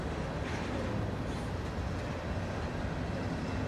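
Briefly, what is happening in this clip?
Empty covered hopper cars of a grain train rolling past: a steady rumble of steel wheels on rail, with a few faint clicks.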